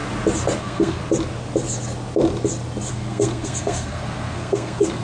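Marker pen writing on a whiteboard: a run of short strokes and taps of the tip against the board, the loudest about two seconds in, over a faint steady low hum.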